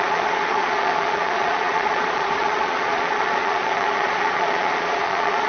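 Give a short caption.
Yale forklift running with a steady mechanical hum and whine while its hydraulics turn the rotator clamp attachment.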